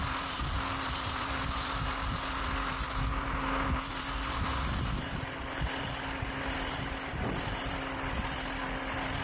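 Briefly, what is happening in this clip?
Compressed-air paint spray gun hissing steadily as it sprays paint onto a bus side panel.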